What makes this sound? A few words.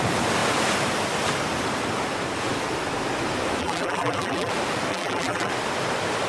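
ocean waves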